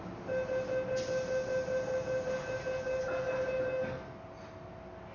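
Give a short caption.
MTR M-Train door-closing warning.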